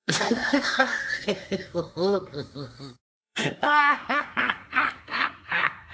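High-pitched voice laughing: a run of laughter, a short break about three seconds in, then quick repeated 'ha' bursts about three a second.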